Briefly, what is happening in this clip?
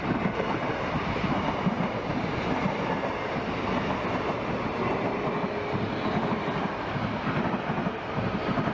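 Steam-hauled passenger carriages rolling past at speed, their wheels clattering and rumbling on the track.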